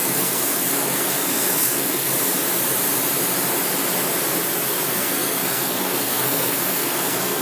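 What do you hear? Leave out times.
Steady rushing hiss of compressed air from an automotive paint spray gun spraying a car door, over the constant drone of the paint booth's ventilation fans.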